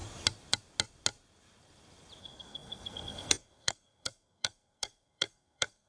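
A nail being hammered into a debarked wooden pole: five quick blows, a pause, then a steady run of eight more at a little over two a second.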